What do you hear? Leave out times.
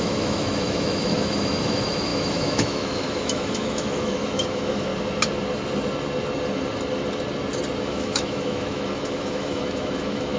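DHC-6-300 Twin Otter's PT6A turboprop engines winding down after shutdown, heard from inside the cabin: a steady hum under several high turbine whines that slowly fall in pitch and grow quieter.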